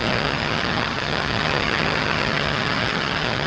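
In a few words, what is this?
waterfall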